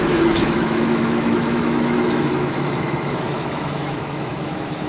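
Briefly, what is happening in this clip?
Nissan Diesel KL-UA452KAN city bus running along, its diesel engine note shifting in pitch as it drives.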